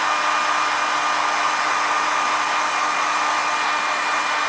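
Handheld hairdryer running steadily, blowing hot air close over leather to dry freshly dabbed leather paint: a constant rush of air with a steady whine.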